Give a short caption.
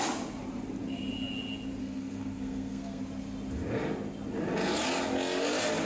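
Sports car exhaust idling with a steady low note, revved several times.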